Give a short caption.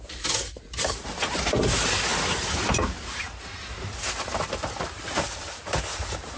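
Stiff hand brush sweeping rough wooden planks in quick, repeated scratchy strokes, with a few louder knocks of the brush against the boards.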